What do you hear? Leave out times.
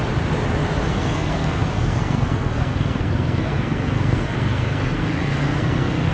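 Busy city street ambience: a steady rumble of car and motorbike traffic, with crowd voices mixed in.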